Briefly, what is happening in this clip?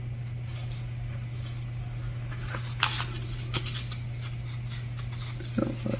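Lord of the Rings trading cards being flipped through one at a time by hand.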